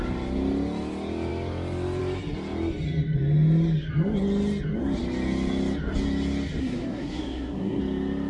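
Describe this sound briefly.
2001 Ford Mustang GT's 4.6-litre V8, newly swapped to a T45 five-speed manual, accelerating hard: the engine note climbs, drops at each gear change and climbs again.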